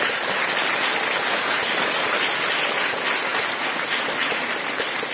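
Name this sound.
applause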